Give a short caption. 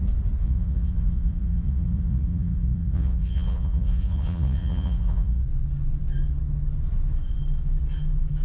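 PESA Swing 122NbT low-floor tram running, heard from the driver's cab: a steady low rumble with a humming motor tone.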